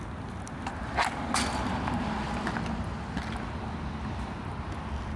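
Inline hockey: a sharp crack of a hockey stick hitting a street-hockey ball about a second in, with a second knock a moment later, over the steady rolling noise of inline skate wheels on asphalt.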